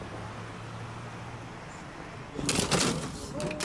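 A vehicle's engine hums steadily, heard from inside the cab. About two and a half seconds in, a loud burst of noise breaks in, and a person's voice follows near the end.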